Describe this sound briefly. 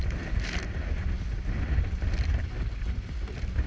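Wind rumbling on the microphone aboard a Weta trimaran under sail, with water rushing along the hulls and four short splashes.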